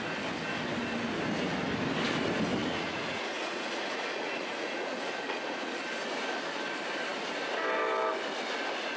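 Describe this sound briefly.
Freight cars rolling past close by: a steady rumble of steel wheels with clicking over rail joints and thin, steady wheel squeal.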